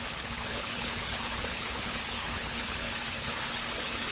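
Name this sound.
background noise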